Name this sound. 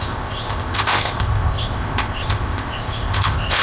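metal fittings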